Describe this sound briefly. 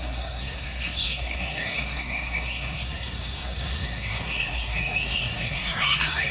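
Many birds chirping and calling.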